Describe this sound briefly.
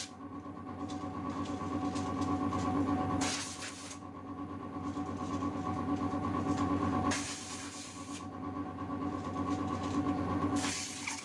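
Carburetor parts being cleaned with solvent.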